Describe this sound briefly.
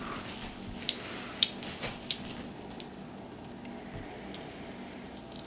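Muriatic acid and hydrogen peroxide reacting on scrap circuit boards in a glass bowl: a faint steady fizz with a few sharp crackles as droplets spit up from the boards.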